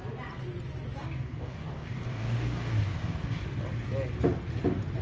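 A steady low engine hum throughout, with faint voices over it and a brief knock about four and a half seconds in.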